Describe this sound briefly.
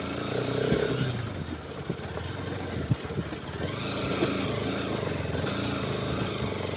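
Single-cylinder motorcycle engine running under load on a rough dirt trail, its pitch rising and falling with the throttle, with scattered knocks from the bumpy track.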